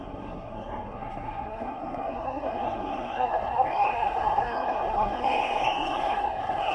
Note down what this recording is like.
Counter demonstration blokad for keep away the so-called neonazi demonstration in a street of gipsy people.